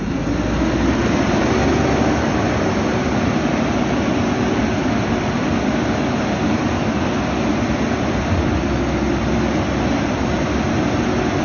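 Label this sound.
garbage truck engine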